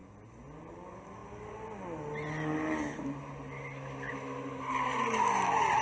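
A Ford Mustang's engine revving hard as the car accelerates away, rising in pitch and then holding steady. Near the end its tyres squeal as the rear slides out.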